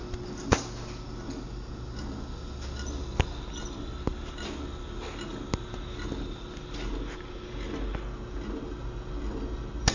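White Meyer tabletop plastic slitter running with a steady low motor hum, with a few scattered sharp clicks. Two louder sharp clicks near the end, as a hand works the machine's switch box.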